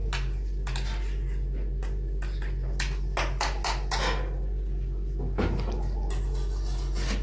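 A spoon and bowl handled over a gas stove: a quick run of light clicks about halfway through and a single knock a couple of seconds later, over a steady low hum.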